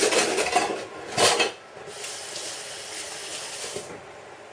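Kitchen dishes and utensils clattering in two loud bursts, then water running from a tap for about two seconds before it is shut off abruptly.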